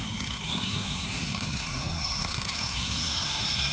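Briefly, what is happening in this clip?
Small Petrel FPV quadcopter drone in flight, its propellers whining in a high pitch that rises and falls as the throttle changes, over a steady low rumble.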